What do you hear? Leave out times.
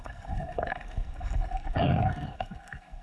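Underwater sound picked up by a diver's camera: scattered clicks and knocks.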